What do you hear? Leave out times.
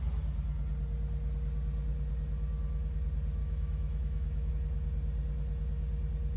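1973 Ford Bronco's small-block Ford V8 started on the key: a brief crank.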